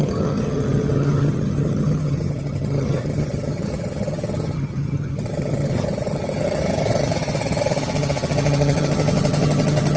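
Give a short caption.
Racing motorcycle engines.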